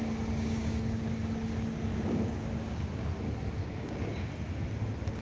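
Steady drone of a passenger ferry's engines heard from the open deck, with a low hum over a rushing noise of wind and churning wake water.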